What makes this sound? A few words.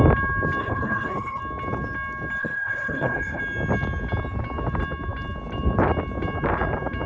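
crossing bell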